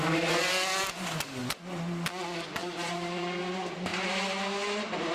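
Rally car engine accelerating hard at full throttle, its pitch climbing, dropping at a gear change about one and a half seconds in and climbing again, with a few sharp cracks from the exhaust around the shift.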